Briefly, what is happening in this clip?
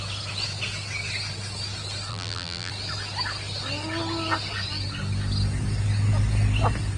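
Small birds chirping in quick, high trills.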